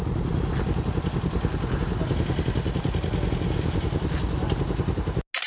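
Suzuki Raider 150 Fi's single-cylinder engine running, a steady, fast-pulsing low rumble. It cuts off suddenly near the end, with a brief snatch of another sound before silence.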